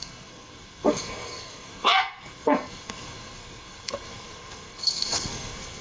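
Yorkshire terrier puppy barking at his own reflection in a mirror: three short, sharp barks, the second the loudest.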